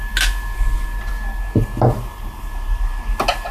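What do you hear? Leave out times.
Scattered clicks and knocks of plastic and metal parts as the opened cassette recorder's chassis and tape mechanism are handled during disassembly.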